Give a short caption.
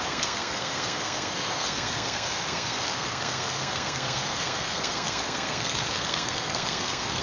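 Heavy rain falling steadily: a dense, even hiss with scattered single drop hits.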